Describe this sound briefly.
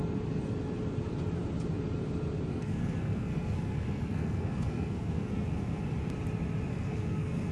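Steady low rumble of jet airliner cabin noise, with a faint steady hum over it.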